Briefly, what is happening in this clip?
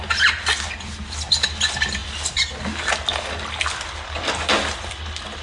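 Sponge scrubbing a clear drinking glass in a sink of soapy dishwater.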